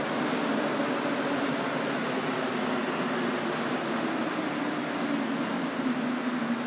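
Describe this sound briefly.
Montreal Metro MPM-10 Azur rubber-tyred train running past along the platform: a loud, steady rush of tyre and running-gear noise.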